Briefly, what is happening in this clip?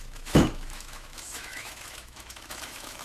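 Plastic bag of frozen shredded mozzarella crinkling and crunching as it is squeezed and broken up by hand.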